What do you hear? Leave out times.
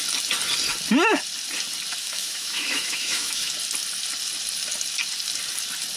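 Steak sizzling on a hot electric griddle plate, a steady hiss, with small clicks and scrapes of a knife and fork on the plate as it is cut.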